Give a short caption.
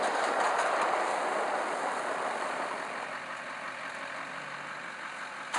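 Diesel pickup with a V-plow heard working.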